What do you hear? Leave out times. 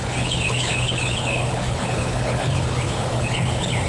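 Outdoor ambience: a steady background hiss and low hum.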